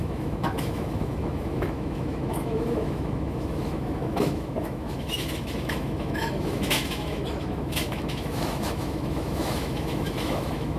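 Diesel engine of a tipper lorry running with a steady rumble. Scattered knocks and clatters come through it, the loudest about four and a half seconds in.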